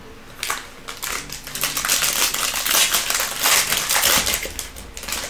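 Foil trading-card pack wrapper crinkling as it is torn open and handled: a string of sharp crackles lasting several seconds.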